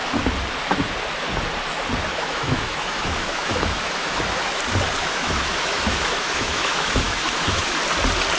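Mountain valley stream flowing, a steady rush of water with irregular low thumps underneath.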